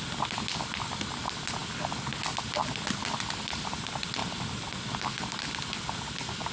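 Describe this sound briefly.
Wood campfire crackling, with frequent irregular sharp pops over a low steady rush.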